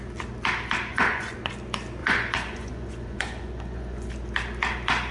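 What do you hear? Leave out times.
Plastic rice paddle tapping and scraping against a glass baking dish as sushi rice is cut and mixed: irregular sharp clacks in two runs, with a brief pause between them.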